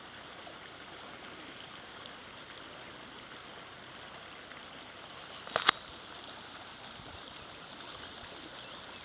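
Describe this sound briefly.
Small brook trickling steadily.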